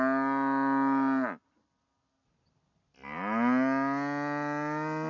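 Cow mooing twice: two long, drawn-out calls with a silent gap between. The second begins about halfway through, sliding up in pitch before holding steady.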